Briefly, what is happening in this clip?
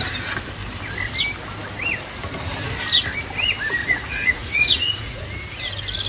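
Small birds chirping and twittering throughout in short repeated calls and quick trills.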